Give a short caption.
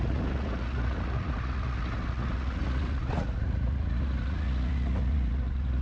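BMW R1200GS Adventure's boxer-twin engine running steadily at low revs as the motorcycle rolls slowly over a gravel track.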